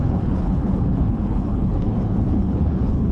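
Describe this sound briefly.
Steady engine and tyre rumble of a car driving at highway speed, heard inside the cabin.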